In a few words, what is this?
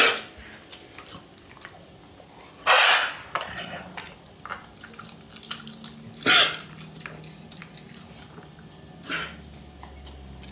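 dog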